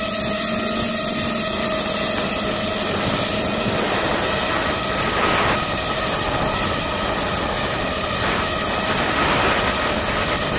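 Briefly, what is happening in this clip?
DJI FPV racing drone's motors and propellers whining steadily over a rush of air noise, picked up by the camera mounted on the drone itself.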